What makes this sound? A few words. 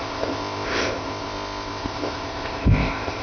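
mains hum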